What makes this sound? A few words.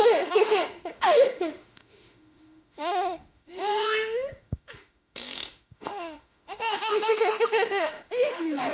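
baby laughter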